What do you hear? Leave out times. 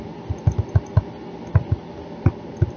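A stylus tapping and clicking on a tablet screen during handwriting: a quick, irregular run of light taps over a low steady background hum.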